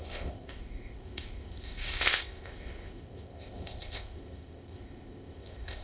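Dry, papery onion skin crackling and tearing as it is peeled off a whole onion by hand, in scattered small crackles with one louder click about two seconds in.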